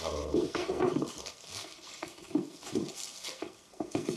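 Diced apple chunks tipped and scraped off a stainless steel bowl into a plastic container: a run of irregular soft knocks and clatter as the pieces drop onto cubed radish and the bowl rattles.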